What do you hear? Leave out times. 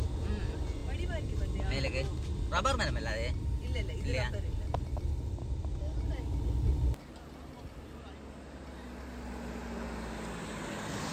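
Steady low rumble of road and engine noise inside a moving Suzuki car.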